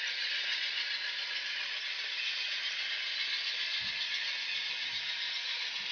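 N scale model Amtrak Superliner passenger cars rolling along the track: a steady high whirr of small wheels on the rails, with a couple of faint low knocks.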